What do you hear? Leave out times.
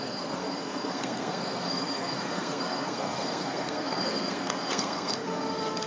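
Steady machine noise, an even hum and hiss with a constant high whine, with a few short sharp crinkles or clicks scattered through it.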